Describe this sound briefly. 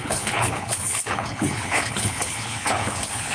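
Irregular scraping, knocking and peeling as an old glued vinyl floor tile, softened with steam, is pried up with a scraper, over a steady low hum.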